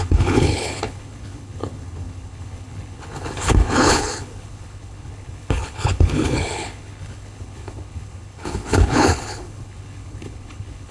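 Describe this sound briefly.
Cross-stitch needle and silk thread being pulled through 11-count cross-stitch fabric, stitch after stitch.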